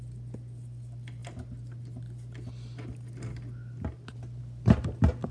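Handling noise at a cluttered paint table: faint clicks and taps, then a few louder knocks about five seconds in, over a steady low hum.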